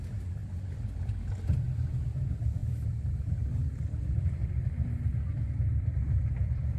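Low, steady rumble of a small boat's motor running at slow speed as the boat eases up alongside a floating dock.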